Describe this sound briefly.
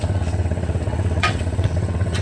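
Small engine of a racing boat running steadily at idle, an even, fast-pulsing drone.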